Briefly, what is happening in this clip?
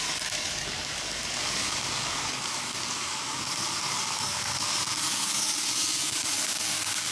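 N-gauge model train, a KATO ED79 electric locomotive with passenger coaches, running on plastic-based superelevated track: a fine rattling hiss of many small wheel clicks.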